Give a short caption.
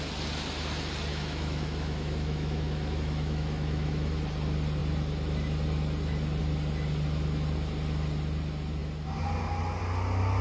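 Honda four-stroke outboard motor running steadily at speed as the boat planes, with a rush of water and wind.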